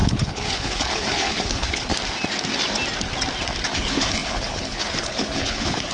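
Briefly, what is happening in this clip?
Hoofbeats of a paint horse walking on packed dirt and grass, soft irregular steps with scattered light clicks.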